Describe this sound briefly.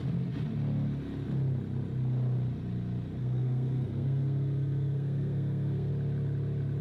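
BMW M4's 3.0-litre twin-turbo inline-six heard at the quad exhausts. It comes in suddenly and holds a steady idle.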